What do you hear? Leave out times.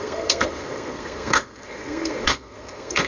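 Large knife chopping raw meat on a wooden board.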